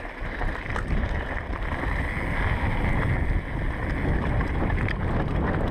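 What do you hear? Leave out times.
Wind buffeting the action camera's microphone over the crunch of tyres on gravel and the rattle of a downhill mountain bike running fast down a gravel track.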